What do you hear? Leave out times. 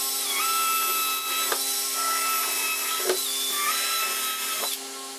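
Cordless drill-driver running in the top of a plywood box.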